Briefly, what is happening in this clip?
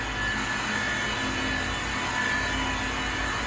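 Dual action polisher running steadily, its foam pad working a mild abrasive polish (Bar Keepers Friend) over a stainless steel body panel.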